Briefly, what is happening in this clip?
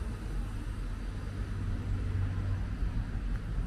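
Wind buffeting the microphone.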